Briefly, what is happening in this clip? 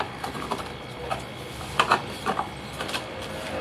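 Carved coconut shell pieces clicking and knocking lightly against each other as they are handled and fitted together.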